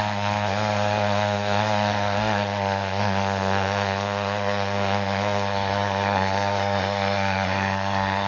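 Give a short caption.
Small petrol engine of a mini weeder (walk-behind tiller) running at high speed as its rotating tines dig through soil, the engine note sagging briefly a few times as the tines bite under load.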